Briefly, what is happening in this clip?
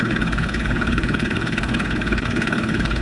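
Steady mechanical hum.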